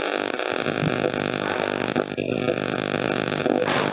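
A steady, buzzing drone at one fixed pitch: unwanted background noise coming through a participant's open microphone on a video call.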